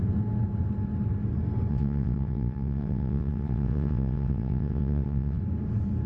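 Steady cabin noise inside a Boeing 787-8 airliner on its descent to land: a low rumble of the engines and rushing air, with a thin steady whine above it.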